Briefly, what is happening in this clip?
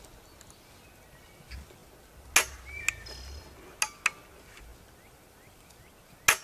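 A cheap shotgun misfiring again and again.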